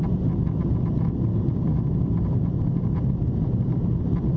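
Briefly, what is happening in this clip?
Steady cabin noise inside a Boeing 777-300ER in descent: an even low rumble with a faint steady tone above it.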